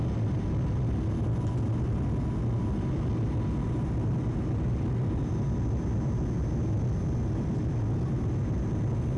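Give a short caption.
Airliner cabin noise in flight on approach to landing: a loud, steady low drone of the jet engines and rushing air.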